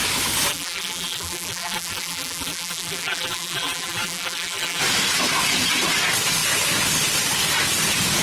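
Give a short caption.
High-pressure washer jet spraying water onto a scooter's wheels and bodywork: a loud, steady hiss of spray and spatter.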